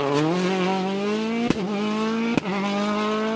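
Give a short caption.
Rally cars driven hard past on a tarmac stage, one after the other: the engine note climbs through the revs and drops back at each gear change, with sharp cracks at some of the shifts.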